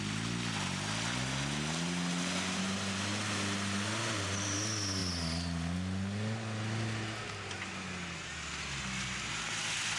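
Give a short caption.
Engines of off-road 4x4s (Daihatsu Feroza, Suzuki Jimny, Lada Niva), revving up and down one after another as they drive through a muddy pit, with mud and water spraying from the tyres.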